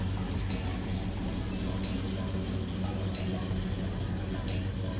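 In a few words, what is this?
car engine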